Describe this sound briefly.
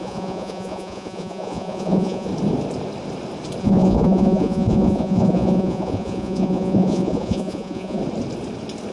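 Heavy rain with thunder.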